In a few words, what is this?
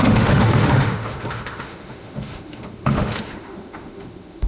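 mower wheel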